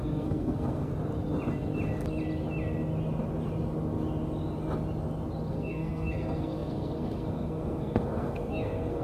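Outdoor river ambience: a steady low hum, with birds calling over it in short repeated high notes, a few times, and once in a high trill. A few soft clicks are scattered through it.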